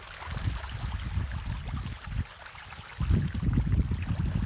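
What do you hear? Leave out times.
Pangasius catfish splashing and churning the pond surface as they feed, a steady watery hiss. Several loud low rumbles break in at intervals.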